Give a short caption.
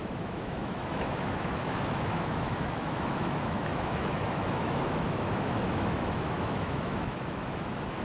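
Boeing 737 MAX 8's CFM LEAP-1B jet engines running at taxi power.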